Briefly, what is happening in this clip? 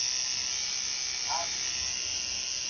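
Electric tattoo machine buzzing steadily under a constant high hiss, with a few short faint vocal sounds now and then.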